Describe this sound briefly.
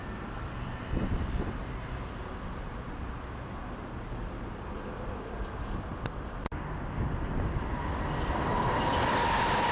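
NS Sprinter (SGM) electric trainset running past on the rails.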